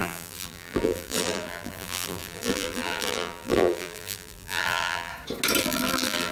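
Steel tire irons clinking, knocking and scraping against a motorcycle wheel rim while a foam mousse insert is levered into the tire, with a few sharp metallic knocks and a stretch of denser scraping and clatter near the end.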